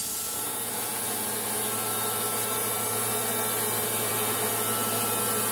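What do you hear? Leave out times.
Logosol B751 Pro band sawmill running steadily, its blade cutting lengthwise through a large spruce log.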